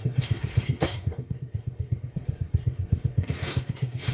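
A small engine idling with a steady, rapid low thump, typical of a single-cylinder motorcycle engine running nearby, with a few brief metallic scrapes about a second in and near the end.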